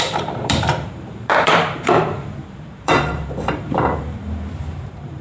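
A handheld spark gas lighter clicking at a gas stove burner, then an aluminium frying pan clanking down onto the burner's steel grate, in a series of sharp knocks with the loudest about three seconds in.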